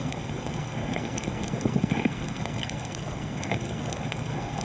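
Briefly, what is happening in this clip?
Underwater sound on a coral reef: a steady low wash with scattered sharp clicks and crackles.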